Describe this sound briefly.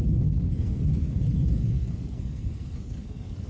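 Thunder rolling over steady rain.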